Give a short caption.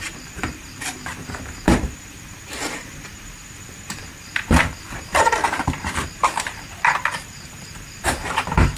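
Handling noise of a bathroom scale being unpacked from polystyrene foam packaging: scattered rubs, rustles and light knocks on a table.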